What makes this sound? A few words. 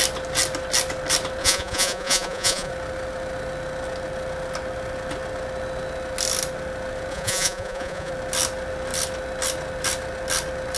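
screwdriver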